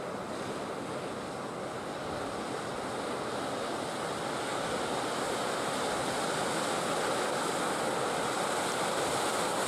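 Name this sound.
ocean waves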